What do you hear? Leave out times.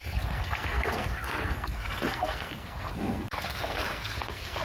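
Wind on the microphone and water sloshing around water buffalo wading through a flooded field.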